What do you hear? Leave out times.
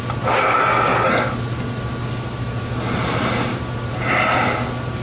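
A person breathing into the microphone, four soft breaths in and out.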